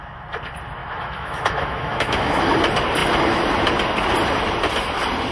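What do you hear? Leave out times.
Nagano Electric Railway stainless-steel electric train passing close by and running away along the track: wheels rumbling on the rails with sharp clacks over the rail joints.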